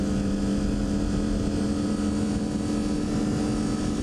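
Triumph Daytona 675's inline three-cylinder engine running at a steady, unchanging speed while riding, with wind rumbling across the microphone.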